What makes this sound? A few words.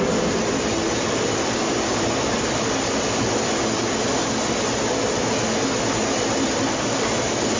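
drum filler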